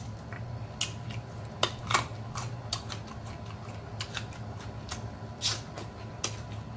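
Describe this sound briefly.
Close-miked eating sounds of turkey neck meat: irregular wet lip smacks and chewing clicks as pulled meat is eaten and fingers are sucked clean.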